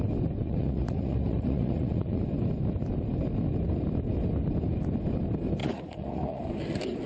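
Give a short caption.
Loud, steady rumble of a truck's engine and road noise heard from inside the cab while driving.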